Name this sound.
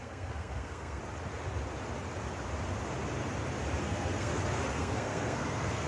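surf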